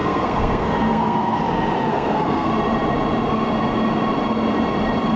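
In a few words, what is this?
metro train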